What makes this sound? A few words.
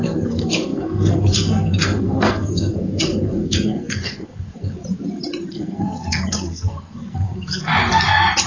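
rooster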